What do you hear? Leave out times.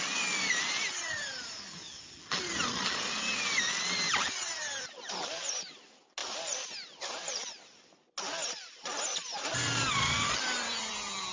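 Electric drill boring a row of holes through wood in short stop-start bursts, its motor whine rising and falling with each burst. After a short quiet gap with a few clicks, an angle grinder fitted with a sanding pad starts and runs steadily, sanding a wooden part.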